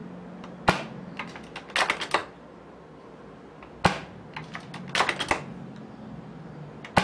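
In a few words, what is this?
airsoft rifle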